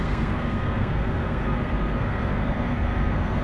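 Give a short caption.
Large buses idling: a steady low engine rumble with a constant hum over it.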